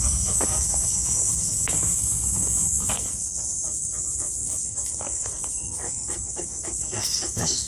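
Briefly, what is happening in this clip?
Labrador retriever puppies panting as they walk, over a steady high-pitched insect drone, with a few light clicks.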